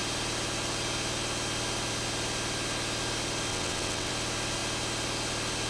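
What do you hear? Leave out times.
John Deere 8.1-litre marine inline-six turbodiesel running steadily at full throttle, held near 2,300 rpm under full dynamometer load (about 330 hp).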